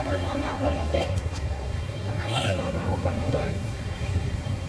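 People talking in short stretches over a steady low rumble.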